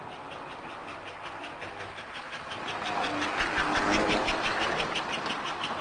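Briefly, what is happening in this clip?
American Flyer model coal train running past on its track, its wheels and motor making a rapid, even clicking and rattling.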